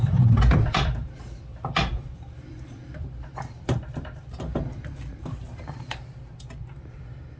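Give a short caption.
Pinball machine playfield being lowered back into the cabinet.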